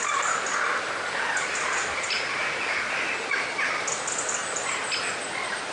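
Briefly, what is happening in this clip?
Songbirds chirping and calling, with many quick high chirps and louder calls now and then, over the steady rush of a river.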